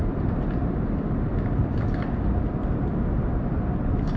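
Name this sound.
ambient noise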